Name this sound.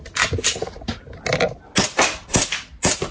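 airsoft pistol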